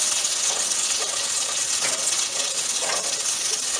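Butter sizzling steadily as it melts and foams in a hot nonstick pan, with soft strokes of a silicone spatula pushing the block around.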